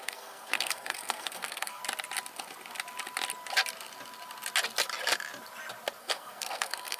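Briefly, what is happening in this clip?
Irregular small clicks and ticks from a Phillips screwdriver turning screws out of a plastic Nerf Rival Kronos blaster's slide, with the plastic shell being handled.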